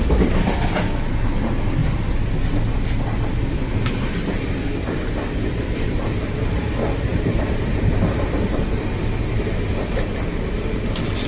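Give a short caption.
Moving passenger train heard from inside a carriage.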